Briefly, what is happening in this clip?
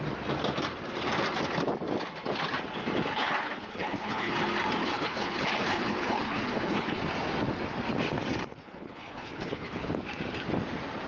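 Snow-clearing machinery working close by, including a Cat 924K wheel loader with a plow blade, amid a dense, irregular crunching and scraping of packed snow.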